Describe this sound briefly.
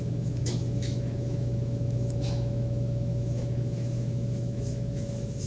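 A steady low hum with a thin steady tone held above it, and a few faint clicks scattered through.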